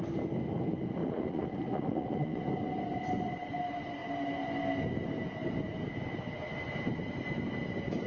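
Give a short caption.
London Overground Class 378 electric multiple unit running into a station and slowing past, with a steady high-pitched squeal over the running noise and its motor whine falling in pitch.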